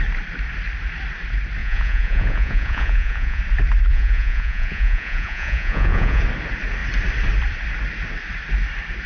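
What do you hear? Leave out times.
Wind buffeting the microphone over small waves lapping against a kayak's hull.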